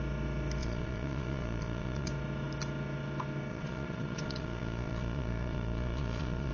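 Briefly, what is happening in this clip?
Steady background hum with many pitched overtones, with a few light clicks and taps scattered through it as plastic-and-metal Clubmaster sunglasses frames are handled.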